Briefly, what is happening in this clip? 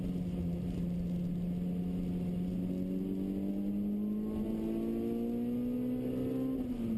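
Toyota Corolla AE93's 4A-GE 20-valve four-cylinder engine under hard acceleration, heard inside the cabin.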